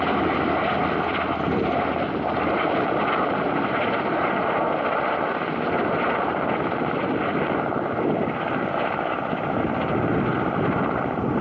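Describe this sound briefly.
Sikorsky CH-148 Cyclone helicopter taking off and climbing away, its rotors and turbine engines running loud and steady, with a steady high whine over the rotor noise.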